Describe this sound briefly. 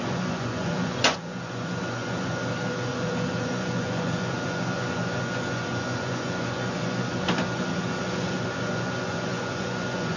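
Steady hum of a running workshop machine motor.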